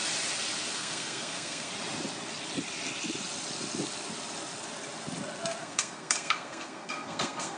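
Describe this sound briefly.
Tomato sauce sizzling in a frying pan over a gas flame, a steady hiss.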